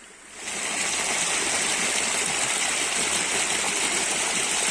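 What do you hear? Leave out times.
Shallow mountain stream flowing over stones and small cascades.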